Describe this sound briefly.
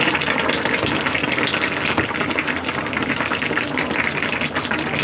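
Sukiyaki broth simmering in a pot, first muffled under its glass lid.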